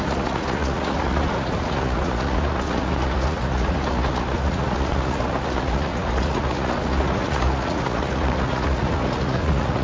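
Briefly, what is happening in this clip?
Steady rain falling on surfaces, a dense even hiss with many fine drop ticks.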